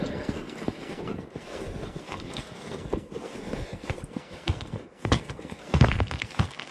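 Footsteps crunching through snow at a walking pace, with brush scraping past, and a few louder thumps about five and a half seconds in.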